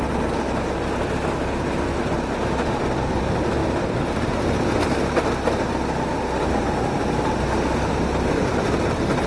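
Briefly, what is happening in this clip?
A drift kart lapping, heard from onboard: a steady, loud running rumble with a faint motor tone that rises and falls a little as the kart slides through the corners.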